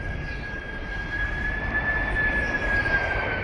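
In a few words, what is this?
engine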